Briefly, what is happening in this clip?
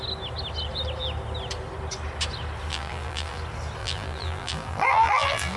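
Dog barking.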